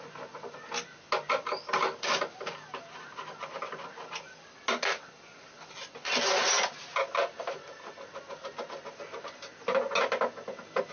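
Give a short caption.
A long screwdriver backing screws out of an LG CRT television's plastic rear housing, and the back cover being handled: irregular clicks, squeaks and scrapes.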